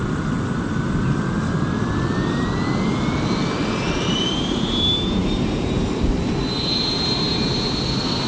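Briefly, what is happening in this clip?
Wren 44i model gas turbine spooling up in a T-REX 700 RC helicopter.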